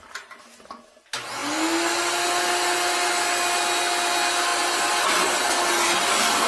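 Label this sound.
shop vacuum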